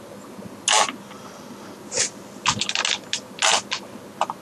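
Scattered sharp clicks of a computer mouse and keyboard being worked, about a dozen in all, with a quick run of them around three seconds in.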